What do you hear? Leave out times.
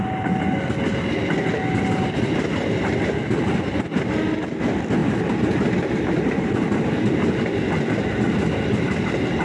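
A level-crossing alarm alternates between two tones.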